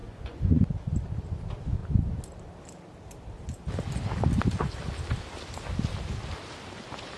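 Footsteps on leaf-strewn ground: a series of dull thuds about every half to three-quarters of a second, with light rustling of dry leaves underfoot.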